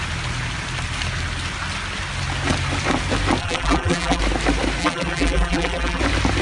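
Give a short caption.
Steady rain hissing on the grass.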